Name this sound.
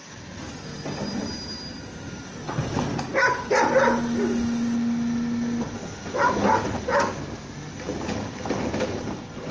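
dog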